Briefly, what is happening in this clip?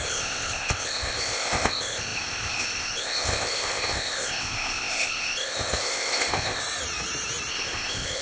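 Makita cordless earth auger boring into soil: two short bursts of the motor, a pause.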